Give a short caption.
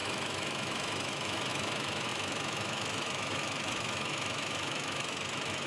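35mm film projector running, its mechanism making a steady, fast mechanical clatter with a whir underneath.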